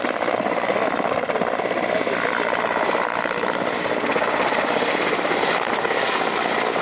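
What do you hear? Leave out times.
Helicopter running steadily, its rotor and engine noise loud and continuous throughout.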